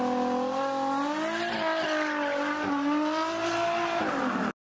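Drift car's engine revving high and held there during a stationary burnout, with the tyres spinning. The pitch holds steady, then wavers slightly as the throttle is worked, and the sound cuts off suddenly near the end.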